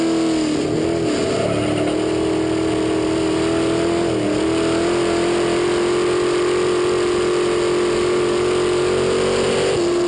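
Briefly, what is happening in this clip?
Hobby stock dirt-track race car's engine running hard at high revs, picked up close by a bumper-mounted camera.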